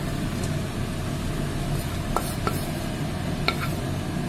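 Spatula scraping and knocking against a kadai as fried banana stem is scooped out, with a few short sharp clinks in the second half. A steady low hum runs underneath.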